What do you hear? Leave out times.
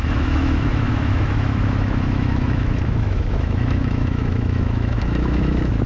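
Rally motorcycle engine running on the move, its pitch rising and falling with the throttle, over a steady rushing noise from the ride.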